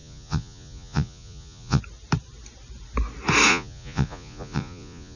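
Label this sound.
phone screen taps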